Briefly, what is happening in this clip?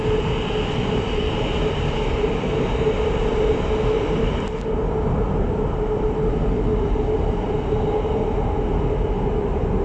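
Bombardier Movia C951 metro train running through a tunnel, heard from inside the car.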